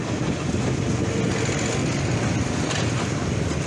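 Motorcycle engine running while the bike rides along, with the rumble of road and wind noise, heard from on the motorcycle. A short click about three seconds in.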